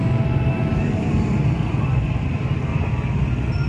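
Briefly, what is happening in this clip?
Dense motorcycle and motor-rickshaw traffic: a loud, steady drone of many small engines running close by.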